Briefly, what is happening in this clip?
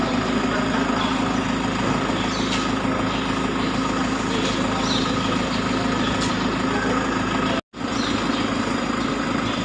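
A vehicle engine idling steadily, a low even hum.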